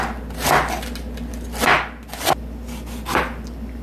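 Chef's knife slicing vegetables on a plastic cutting board: five unevenly spaced strokes, each ending in a sharp knock of the blade on the board.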